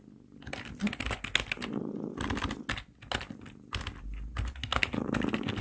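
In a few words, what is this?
cat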